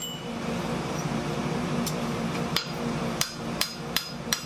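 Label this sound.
hammer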